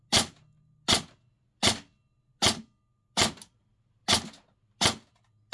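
Cyma Platinum SR25 airsoft electric rifle (AEG) firing semi-auto shots through a chronograph: nine sharp, evenly spaced cracks, about one every three-quarters of a second. Its gearbox is fitted with a roughly 17-pound spring and a spacer, tuned to about 2.1 joules with 0.4 g BBs.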